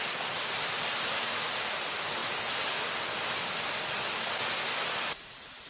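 Steady, even hiss with no distinct events. About five seconds in it drops abruptly to a quieter, thinner hiss.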